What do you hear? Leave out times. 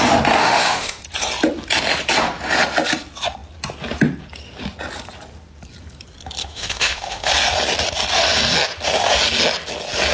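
Thick, snowy freezer frost being scraped and scooped by hand: a dense, crunchy scraping full of sharp crackles. It comes in loud stretches.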